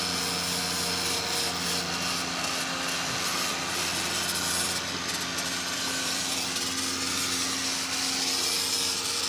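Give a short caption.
A power tool running steadily and cutting into the wood of a duối (Streblus asper) bonsai stock.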